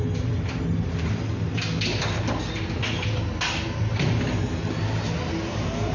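A low rumbling drone under a string of sudden swishes and knocks: a door pushed open at the start, then people hurrying in with bags, with a sharp knock about three and a half seconds in.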